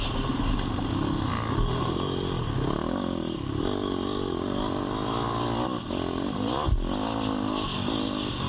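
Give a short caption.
Single-cylinder four-stroke pit bike engine being ridden hard, its revs repeatedly rising and falling through the gears and corners, with a few sharp thumps from the rough dirt track.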